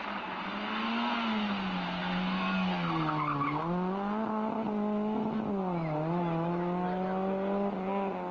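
Rally car engine revving hard on a stage, its pitch rising and dropping sharply a few times with lifts and gear changes, getting louder and then fading as it passes.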